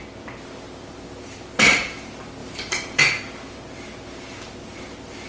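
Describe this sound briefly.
Wooden rolling pin knocking against a granite countertop while puff pastry is rolled out.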